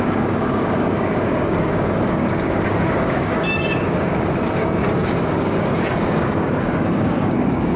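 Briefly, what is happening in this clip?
Diesel engine of a tracked asphalt paver running steadily up close.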